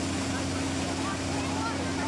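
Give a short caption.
A steady low hum of fairground ride machinery.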